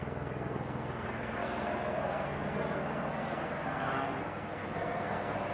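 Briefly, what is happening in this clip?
An old TITAN traction freight elevator, said to be about a century old, running: a steady low hum from its electric hoist machine as the open car travels between floors.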